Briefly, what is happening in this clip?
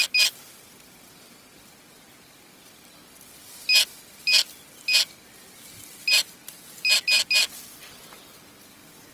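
Metal detector giving short, high, steady-pitched beeps, the target tone of metal under the coil as it sweeps the ground: a quick run of four.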